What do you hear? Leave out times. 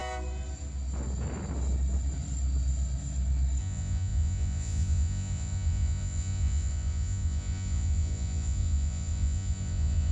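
Union Pacific diesel freight locomotive sounding its horn for the grade crossing.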